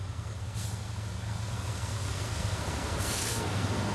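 Class 66 diesel-electric locomotive, its two-stroke V12 diesel running with a deep steady hum that grows louder as it draws up and passes close by. Two short hisses cut through, about a second in and about three seconds in.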